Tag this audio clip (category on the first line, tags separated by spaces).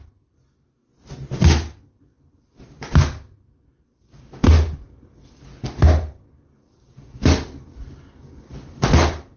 Sound effects > Objects / House appliances
cloth fight impact Phone-recording swish